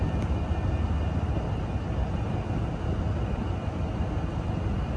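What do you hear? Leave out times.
Steady low drone of a ship's diesel engines, with a continuous rush of wind and water noise over it.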